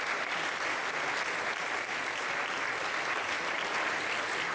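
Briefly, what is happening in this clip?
Audience applauding.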